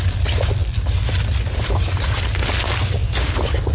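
Footsteps through dry trampled grass and plant stems: irregular soft crunches and rustles over a steady low rumble.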